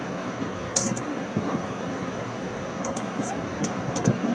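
Computer keyboard keys clicking as a search query is typed: a single keystroke about half a second in, then a handful of quick keystrokes near the end, over a faint steady hiss.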